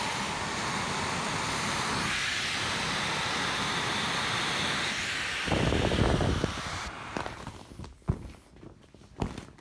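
Air hissing steadily out of the open valve of a huge, soft vinyl inflatable beach ball as it deflates, with a louder rustle of vinyl being pressed about six seconds in. The hiss stops about seven seconds in, leaving soft crinkles of the slack vinyl being squeezed.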